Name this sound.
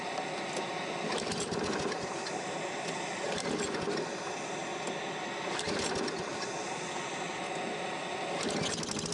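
lawn mower engine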